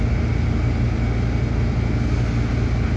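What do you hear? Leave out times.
Steady low machine hum that does not change over the whole stretch, with faint light clicks now and then.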